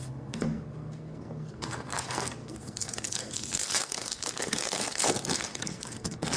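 Foil trading-card pack wrapper being torn open and crinkled by hand. It starts with a few faint clicks, then about two seconds in turns into a dense crackle that comes and goes in bursts.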